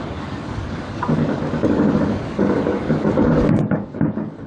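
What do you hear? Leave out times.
Distant aerial firework shells bursting.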